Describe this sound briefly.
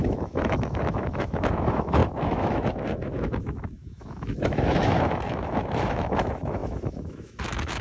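Strong gusting wind buffeting the microphone on an exposed high-mountain ridge, surging and easing in waves.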